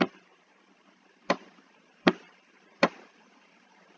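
Four sharp computer mouse clicks, spaced unevenly about a second apart, over a faint steady hiss.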